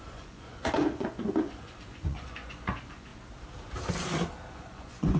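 A cat meows twice, short calls about half a second in, among the knocks and clatter of a kitchen cupboard being opened and a coffee canister being taken down, with a sharp knock near the end.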